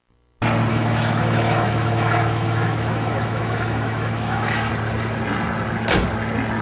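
Silence for under a second, then a steady low engine-like hum, with one sharp click about five and a half seconds in.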